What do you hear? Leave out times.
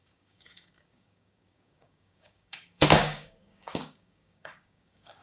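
Kinetic sand being scraped and cut with a craft knife over a plastic tray: a faint scrape early.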